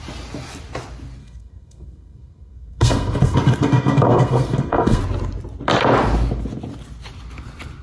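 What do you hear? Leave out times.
Gloved hands handling the toy truck's rusty wheel-and-axle assemblies on a rubber mat.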